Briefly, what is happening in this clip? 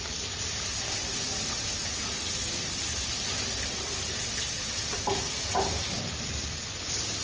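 Beef kalo bhuna sizzling steadily in hot oil in a blackened iron pan, with a few sharp clicks of a metal spatula against the pan.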